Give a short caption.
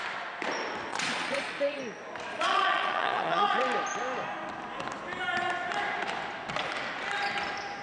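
Ball hockey play on a gym's hardwood floor: frequent sharp clacks of sticks and the plastic ball hitting the floor and walls, with players' voices calling out, all echoing in the large hall.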